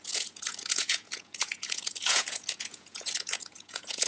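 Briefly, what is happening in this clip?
Plastic wrapper of a baseball card pack being torn open and crinkled by hand.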